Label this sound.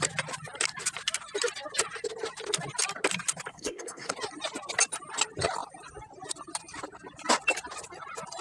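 metal parts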